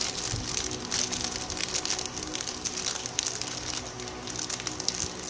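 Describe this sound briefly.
Small clear plastic bag crinkling and rustling in the fingers as it is worked open, a dense run of small crackles.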